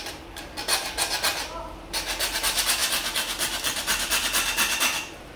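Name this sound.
hacksaw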